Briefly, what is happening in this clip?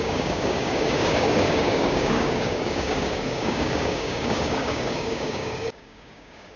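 Freight train of oil tank wagons behind an EF210 electric locomotive rolling over a steel truss railway bridge: a loud rumble of wheels on the bridge with repeated clacks as the wheels cross rail joints, building up as the wagons pass close.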